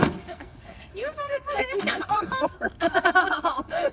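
People's voices laughing and exclaiming without clear words, with quick bursts of laughter near the end. A short noisy burst comes right at the start.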